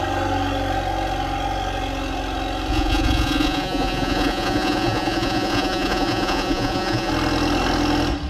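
Hyundai Veloster N's turbocharged 2.0-litre four-cylinder engine running at idle as the car backs slowly onto the driveway and stops. The sound cuts off abruptly near the end.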